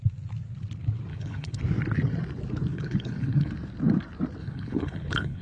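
Muffled underwater noise as heard by a submerged camera: a low rumble of moving water with scattered clicks and knocks, and some uneven muffled sounds in the middle stretch.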